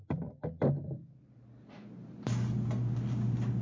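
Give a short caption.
Steady low hum of the garage's room tone, broken by a few light clicks and knocks.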